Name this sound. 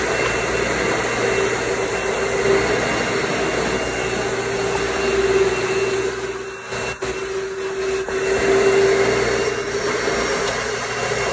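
blower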